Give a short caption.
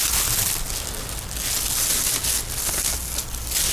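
Clear plastic bag crinkling and tearing in a run of uneven rustles as it is pulled off a fishing rod.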